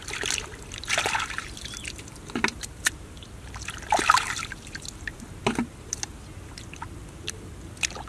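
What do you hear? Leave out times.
Hands sloshing and splashing in shallow muddy water while groping in the mud for fish: irregular short splashes, some longer and louder.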